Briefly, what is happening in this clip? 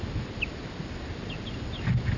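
Young Sussex chicks peeping faintly: short, high peeps scattered a few at a time.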